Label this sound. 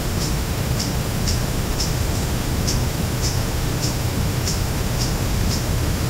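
chirping animal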